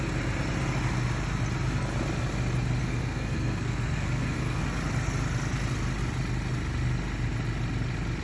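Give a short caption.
ATV engine running steadily.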